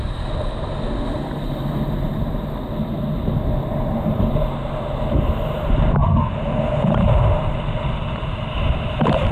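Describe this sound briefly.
Whitewater rapids of a high-water river rushing around a kayak, with rumbling water and wind buffeting on the camera's microphone. Irregular splashes from paddle strokes and waves over the boat break through several times.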